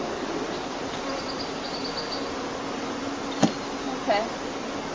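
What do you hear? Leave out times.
Honey bees humming steadily around an open hive.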